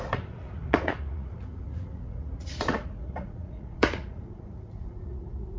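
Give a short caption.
Plastic Thai chess (makruk) pieces clicking as they are picked up and set down on the board.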